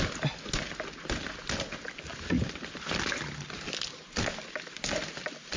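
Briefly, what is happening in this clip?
Mangrove twigs and leaves crackling and snapping as hands push through and handle them: many short, sharp clicks at an uneven pace.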